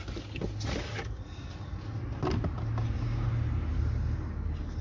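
A single sharp knock about two and a half seconds in, over a low steady hum, with a soft rustle shortly before.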